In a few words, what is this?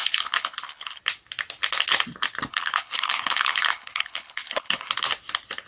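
plastic sachet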